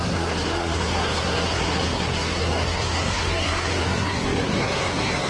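A small propeller-driven biplane's piston engine drones steadily as the plane flies past. The engine note grows clearer and stronger about four seconds in as the plane comes nearer.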